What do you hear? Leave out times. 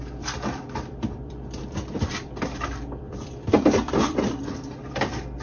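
Plastic tubs and containers being handled and set down on refrigerator shelves.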